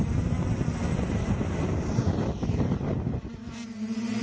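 A multirotor drone's motors and propellers lifting off, heard from a camera mounted on the drone. A rough, rushing propeller noise gives way, about three seconds in, to a steadier pitched hum.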